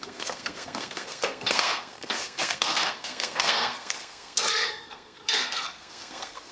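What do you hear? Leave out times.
Clattering and knocking of snowblower handle parts being handled and fitted, mixed with crinkling of packing plastic being pulled off, in a run of irregular clicks and rustles.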